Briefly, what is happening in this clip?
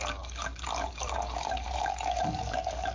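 White wine poured from a glass bottle into a stemmed wine glass.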